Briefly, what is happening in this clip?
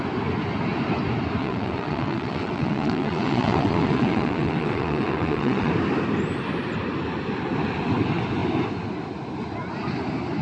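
Small surf breaking and washing up a sand beach.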